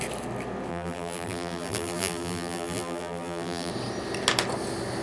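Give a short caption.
A metal butter curler scraping and crunching into a block of Rice Krispie treat on a wooden cutting board, with scattered small clicks, over a steady low hum.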